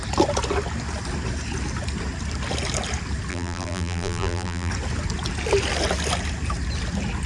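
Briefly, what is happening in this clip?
Ultralight spinning reel being cranked slowly on a retrieve: a soft steady whir with a few faint clicks, over faint water sounds.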